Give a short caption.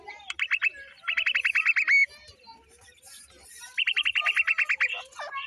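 Grey francolins calling.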